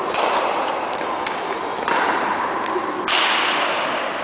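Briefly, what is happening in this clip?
Badminton rackets hitting a shuttlecock in a rally.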